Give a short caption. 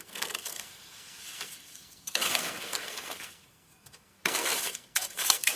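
Wet concrete scraped and slid out of a tipped metal wheelbarrow into a post footing form, in repeated loud, gritty scraping bursts.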